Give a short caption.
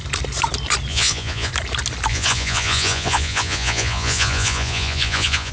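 Close-up wet chewing and lip-smacking of people eating, a quick irregular run of sharp smacks and clicks over a low hum.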